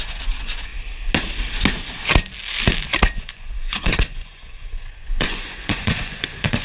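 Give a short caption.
Fireworks shells fired from mortar tube racks: an irregular series of sharp bangs, some close together.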